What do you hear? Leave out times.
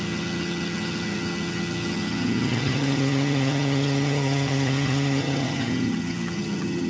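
Portable fire pump engine running at high revs, driving water through the attack hoses.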